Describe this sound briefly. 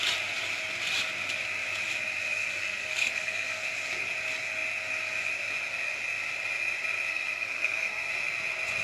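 Steady high-pitched mechanical whirring of a running oven, with a few faint clicks.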